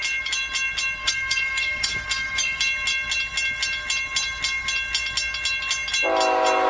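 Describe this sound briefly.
Approaching Canadian National freight's GE ET44AC locomotive sounding its horn.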